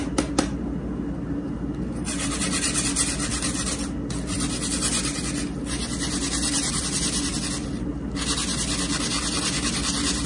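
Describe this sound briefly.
Food-prep handling at a kitchen counter: stretches of scratching and rubbing.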